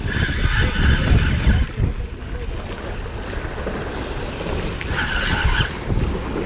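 Spinning reel being cranked to bring in a hooked catfish, with a high whirring squeal from the reel twice. A low rumble of wind buffeting the microphone and lapping lake waves run underneath.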